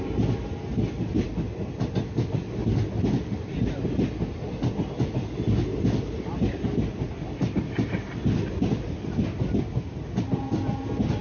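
Indian Railways express coaches rolling past a platform, their wheels clacking rapidly over the rail joints over a steady low rumble.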